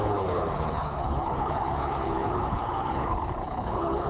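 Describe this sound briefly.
Dirt bike engine revving under hard riding, its pitch rising and falling constantly with throttle and gear changes.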